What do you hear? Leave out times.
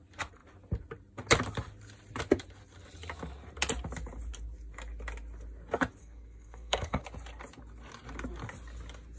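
Irregular sharp clicks and small rattles of gloved hands working a screwdriver and wire connectors at the terminal block inside a vacuum cleaner's plastic housing.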